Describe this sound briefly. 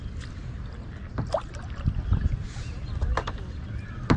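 Kayak paddling on calm water: paddle blades dipping and dripping, over a steady low rumble.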